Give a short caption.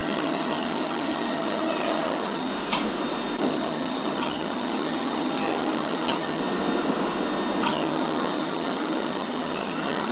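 Keio 7000 series electric train heard from inside its field-chopper motor car, running along the line. A steady rumble of wheels on rail carries a whine from the traction motors and gears that slowly falls in pitch, with a few sharp clicks from the track.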